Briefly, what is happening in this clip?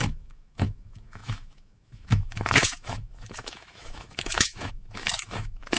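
Clear blue glitter slime being squeezed and pressed by hands, giving many short sticky crackles and pops in irregular clusters.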